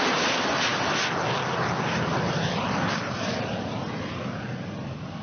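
Soko G-2 Galeb's Rolls-Royce Viper turbojet at take-off power as the jet rolls past and away down the strip. The loud rushing jet noise fades steadily, sweeping in tone as it recedes.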